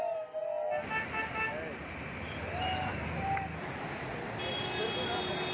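Steady rushing roar of water pouring through the open spillway gates of a dam, with people's voices at the start. A vehicle horn toots several times about half a second in, and a longer horn note sounds near the end.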